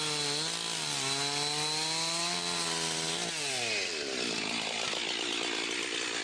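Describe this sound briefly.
Gasoline chainsaw crosscutting through a redwood log, the engine note rising and falling as the chain bogs down in the cut and picks up again.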